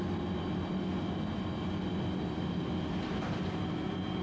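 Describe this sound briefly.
Cabin noise of a 2010 Gillig BRT transit bus cruising steadily at highway speed: its Cummins ISL9 inline-six diesel and Voith D864.5 automatic transmission give a constant drone under tyre and road noise, with a steady high whine above it.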